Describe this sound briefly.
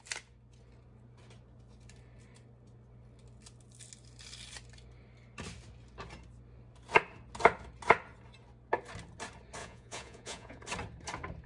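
Chef's knife chopping a yellow onion on a wooden cutting board.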